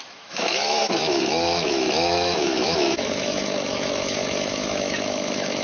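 Chainsaw engine starting about half a second in, revved up and down twice, then held steady at high speed.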